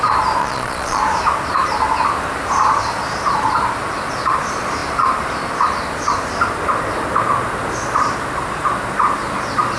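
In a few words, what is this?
bird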